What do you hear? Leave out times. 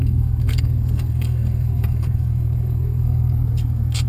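Audi B5 S4's twin-turbo V6 and drivetrain droning low and steady from inside the cabin as the car rolls slowly at low revs, with a few scattered light clicks.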